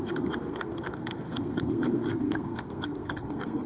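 Irregular small metallic clicks and ticks, a few a second, as an LED pill is screwed by hand into the threaded head of a Night Saber Alpha torch, with one sharper click near the end.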